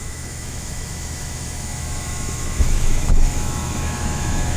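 Steady low background hum in a large warehouse, with two soft knocks about three seconds in.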